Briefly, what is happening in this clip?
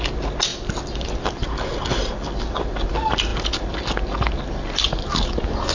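Close-miked biting and chewing of air-fryer-roasted sausage: a run of small crunches and mouth clicks.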